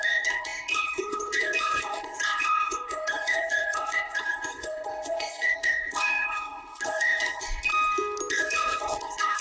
Popocatepetl - Lolas Spieluhr
die geheimnisvolle zeitmanipulation der spieluhren